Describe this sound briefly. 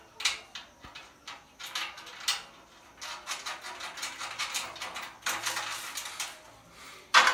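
Irregular metal clinks, knocks and scrapes as the foot pedal plate is bolted onto the steel crossbar of an industrial sewing machine stand, with bolts and nuts being fitted by hand.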